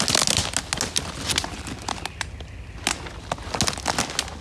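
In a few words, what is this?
twigs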